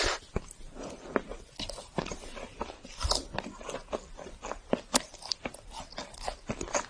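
Close-miked chewing of chocolate, with many sharp, irregular crunches and wet mouth clicks.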